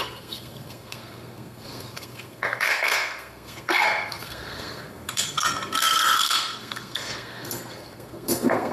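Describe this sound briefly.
Metal parts of a homemade portable grill, thin steel rods and a metal tube, clinking and clattering as they are picked up and laid down.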